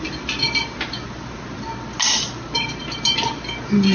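Light clinks of a metal spoon against glass as the margarita is stirred, with one short, louder scrape about two seconds in.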